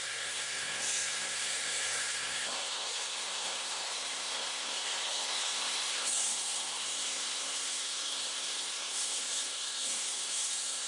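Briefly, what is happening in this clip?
Belt grinder running with steel being ground against its abrasive belt.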